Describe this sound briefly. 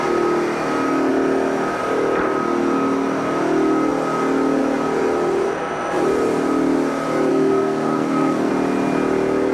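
Walk-behind floor sander running steadily as it sands a hardwood floor, its motor hum wavering slightly with a steady high whine above it.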